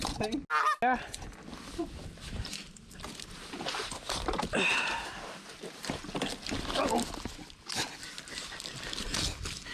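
Shoes knocking and scraping on a dead tree stump, with dry twigs and branches cracking and rustling as someone climbs from a boat onto it and handles the branches. A man's voice is heard briefly a few times, loudest about a second in.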